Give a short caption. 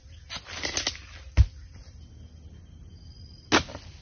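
Long-handled oil palm harvesting chisel (dodos) chopping into palm frond bases.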